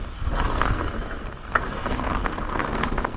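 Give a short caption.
Mountain bike rolling downhill on a dirt trail.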